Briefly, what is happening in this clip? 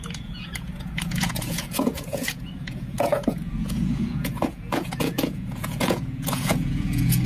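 Cardboard boxes and a plastic-wrapped toy being handled and set down, giving a run of sharp taps, clicks and rustles.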